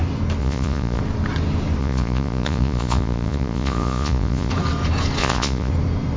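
Steady low mechanical hum, with scattered light clicks and two short high beeps, about four and five seconds in.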